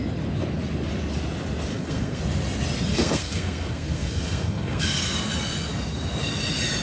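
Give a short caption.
Double-stack intermodal freight train passing close by, its well cars rolling over the rails with a steady rumble.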